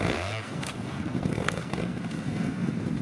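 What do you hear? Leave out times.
Trials motorcycle engine running and blipping under load as the bike climbs over a rock.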